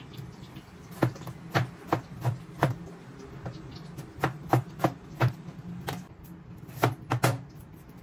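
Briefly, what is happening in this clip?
Kitchen knife slicing tomatoes on a cutting board.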